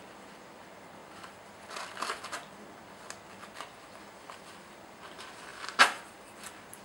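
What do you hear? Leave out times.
Cat biting and clawing a toilet paper roll: short bouts of paper rustling and tearing.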